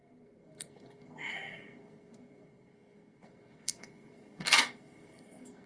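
Gloved hands handling a cut-open pig heart on a plastic dissecting tray: a few faint clicks and a brief rustle, then one louder short scraping noise about four and a half seconds in, over a faint steady hum.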